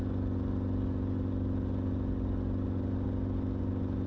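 Enstrom helicopter in flight: the steady drone of its engine and rotors, an even stack of low hums over a rushing noise.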